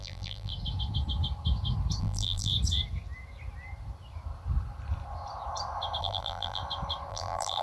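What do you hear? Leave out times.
Birds singing.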